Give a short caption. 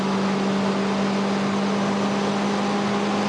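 Renault Clio RS 172's four-cylinder engine heard from inside the cabin under hard acceleration.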